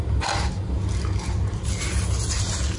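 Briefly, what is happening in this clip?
Light handling of a metal spoon and a stainless steel pot while salt is sprinkled over the grape leaves.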